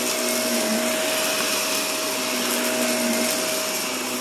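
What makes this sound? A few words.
vacuum cleaner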